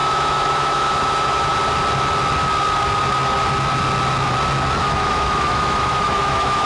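Syma X8C quadcopter's motors and propellers whining steadily as it hovers, heard from the camera mounted on the drone. The pitch wavers slightly a few times as the throttle is adjusted.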